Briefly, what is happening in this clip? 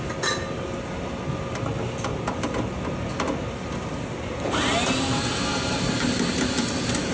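Cordless drill/driver running in two bursts on the screws of a sheet-metal equipment housing, each burst spinning up with a rising whine. Light clicks of metal parts and screws are heard in between.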